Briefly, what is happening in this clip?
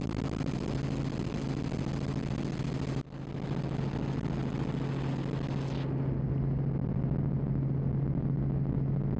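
Helicopter cabin noise in flight: a steady low drone from the rotor and engine under a loud rushing noise.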